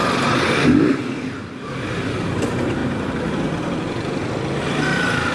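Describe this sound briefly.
Motorcycle being ridden: the engine running under a dense rush of road and wind noise.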